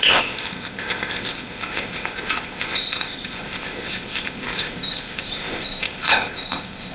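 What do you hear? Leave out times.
Scattered metallic clicks and knocks of hands and tools working on the diesel fuel filters of a David Brown 990 tractor engine.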